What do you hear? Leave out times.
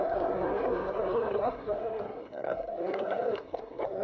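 RC car driving over gravel, heard from its own onboard camera.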